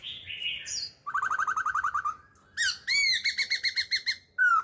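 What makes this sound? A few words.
laughingthrush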